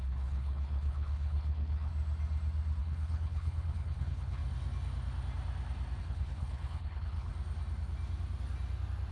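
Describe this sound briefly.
Diesel locomotive of a commuter train accelerating away from a station.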